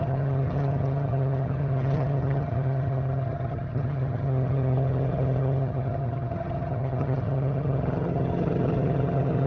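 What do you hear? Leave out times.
2016 Triumph T120's 1200 cc parallel-twin engine on the move.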